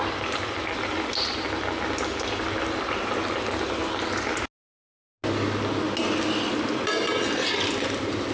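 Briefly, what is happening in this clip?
Pieces of semolina dough deep-frying in hot oil in a metal kadai, a steady sizzle with small crackles.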